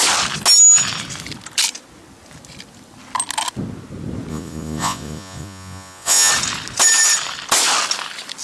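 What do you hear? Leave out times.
Handgun shots fired in quick strings, several shots per string, with short pauses between strings.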